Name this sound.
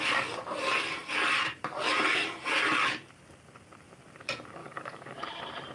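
handling noise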